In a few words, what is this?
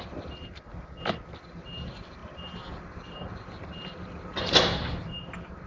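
reversing alarm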